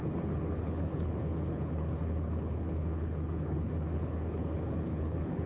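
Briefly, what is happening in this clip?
Steady in-flight drone of an Airbus A319's IAE V2522-A5 turbofan engine, heard inside the cabin at a window seat by the wing. It holds an even, low-pitched level throughout, with no change in power.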